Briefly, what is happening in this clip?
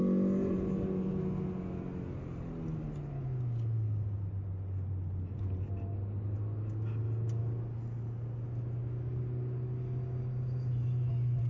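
Mazda 323F BG GT's 1.8-litre four-cylinder engine heard from inside the cabin.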